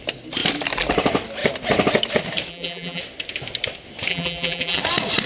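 Airsoft gunfire: sharp, scattered clicking shots, then a quick, even run of about five shots a second near the end.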